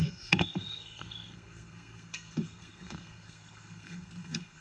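Knocks and thumps on a small boat's hull as a person stands and shifts about in it, the loudest in the first second, over a steady low hum. Short high bird whistles sound in the first second and a half.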